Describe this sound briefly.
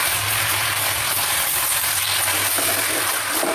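Chow mein of moringa noodles and vegetables sizzling in a wok as it is stirred and tossed with a silicone spatula, with scattered taps and scrapes of the spatula against the pan.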